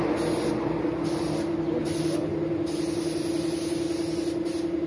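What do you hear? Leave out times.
Gravity-feed paint spray gun hissing as it sprays paint, over a steady motor hum.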